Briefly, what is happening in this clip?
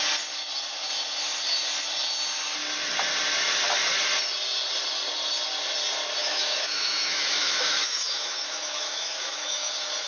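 Power tools cutting and shaping wood.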